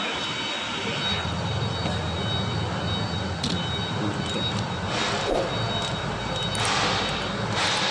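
A socket ratchet loosening a wiper-arm nut over a steady mechanical hum. There are a few clicks about three and a half seconds in, a sharp knock about five and a half seconds in, and two short spells of ratchet noise near the end.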